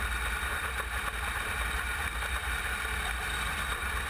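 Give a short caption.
Onboard sound of a wingless sprint car running at pace speed on a dirt track: engine rumble and wind rush on the in-car camera, steady and loud.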